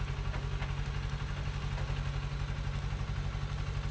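Diesel engine of a Thaco light truck running steadily at low revs, a low even engine note.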